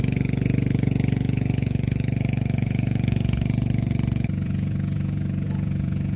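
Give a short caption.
An engine running steadily.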